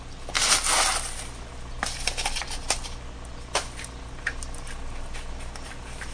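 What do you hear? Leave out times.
Loose potting soil being scooped with a small hand soil scoop and poured into a pot, with faint scraping, crumbling and rustling of newspaper underneath.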